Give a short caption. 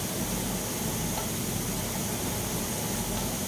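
Steady, loud noise of shipyard machinery: an even rushing din over a low hum, with no breaks or changes.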